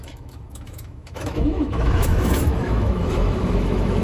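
JCB Fastrac 3185 tractor's diesel engine starting: it catches promptly about one and a half seconds in and settles straight into a steady run.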